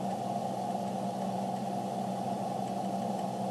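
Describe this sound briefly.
Freightliner truck's engine running steadily, heard inside the cab as a constant drone with a low hum that never changes in pitch or level.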